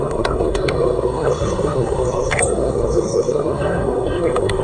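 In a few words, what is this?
ambience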